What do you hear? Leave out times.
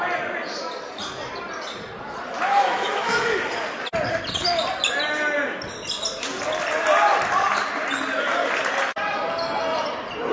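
Live gym sound of a basketball game: a ball bouncing on the hardwood court among indistinct shouts and calls from players and spectators, echoing in the gymnasium.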